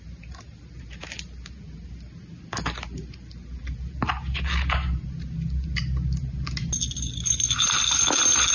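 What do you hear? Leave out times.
Small hard slime add-ins clinking and rattling as they are handled.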